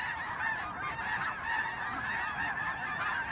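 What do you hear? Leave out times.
A large flock of snow geese calling in flight, a dense unbroken chorus of honks.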